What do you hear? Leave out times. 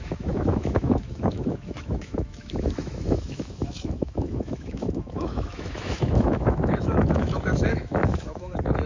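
Strong wind buffeting the microphone in irregular gusts, over water lapping and splashing as a person moves about in the water.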